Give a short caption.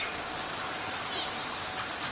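Birds chirping over quiet rural background noise, with a faint steady tone beneath.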